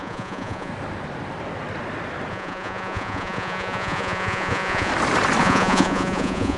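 A car driving past on the road: its engine and tyre noise builds over several seconds, peaks about five and a half seconds in, then fades away.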